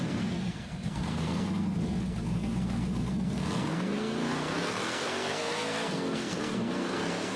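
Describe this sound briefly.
Rock buggy's engine revving hard and repeatedly, its pitch climbing and falling with each stab of throttle.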